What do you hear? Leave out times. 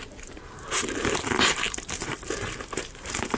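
Close-miked bites into corn on the cob: a run of sharp crunches as the kernels are bitten off, with chewing between bites.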